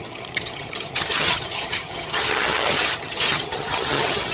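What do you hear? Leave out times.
Clear plastic packaging bag crinkling as it is handled and opened, in irregular bursts.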